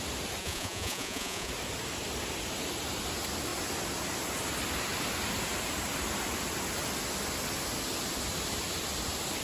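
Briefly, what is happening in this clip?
Steady rush of water from a waterfall, with no distinct events, growing gradually louder.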